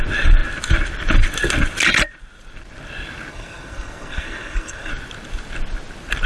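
A runner's footsteps on the forest floor, about two and a half strides a second, with a sharp crackle a little over one and a half seconds in. After that the steps go much quieter.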